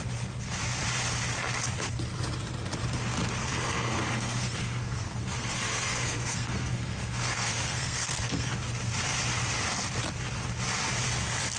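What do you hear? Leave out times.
Horse sponges soaked in soapy water and laundry powder, squeezed and worked by gloved hands in a steel bowl: wet squishing with crackling lather and a few sharp clicks.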